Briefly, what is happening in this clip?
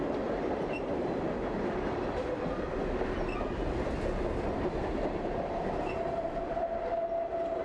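Freight cars of a long mixed train rolling past: a steady rumble and rattle of steel wheels on the rails, with clickety-clack at the rail joints.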